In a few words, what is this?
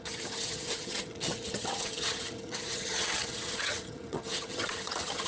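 plastic packaging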